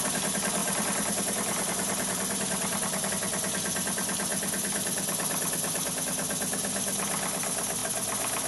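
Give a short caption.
Small lathe-built single-cylinder steam engine running on steam from a homemade boiler: a steady steam hiss with fast exhaust chuffing.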